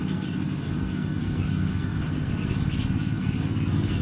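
Single-cylinder diesel engine of a two-wheel walking tractor running steadily as it pulls a trailer loaded with rice sacks, growing gradually louder as it comes closer.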